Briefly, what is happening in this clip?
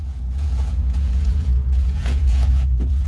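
Bubble wrap crinkling as items are wrapped, with several short, sharp rips of packing tape pulled off a tape dispenser.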